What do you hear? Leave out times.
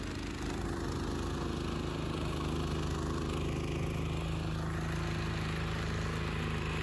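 Craftsman two-stage gas snowblower running steadily as it is pushed through deep snow, throwing snow out of its chute.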